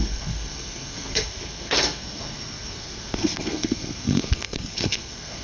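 Small knocks and clicks of objects being handled: a knock at the start, two single taps about a second and a half and one and a half seconds in, then a quick run of sharp clicks and taps lasting about two seconds.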